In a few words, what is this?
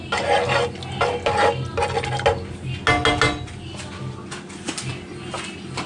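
spoon stirring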